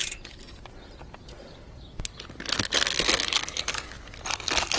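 Rustling, crinkling handling noise from hands working on a broken bicycle chain and its small parts, with one sharp click about two seconds in.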